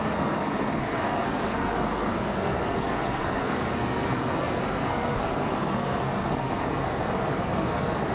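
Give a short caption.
Bombardier AC09B metro train running at steady speed, heard from inside the passenger car: an even, unchanging noise of wheels on rail and moving air.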